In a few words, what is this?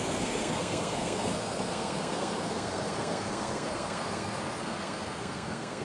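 river rapids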